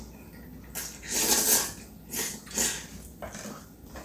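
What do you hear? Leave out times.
Jajangmyeon (black-bean noodles) being slurped and eaten with chopsticks.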